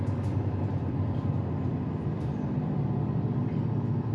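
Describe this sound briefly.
Mercedes-Benz Citaro city bus's diesel engine and drivetrain heard from inside the passenger cabin while it drives, with steady road noise.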